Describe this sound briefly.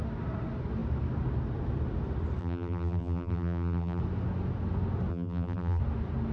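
A car driving on a freeway: steady low road and tyre rumble with engine noise.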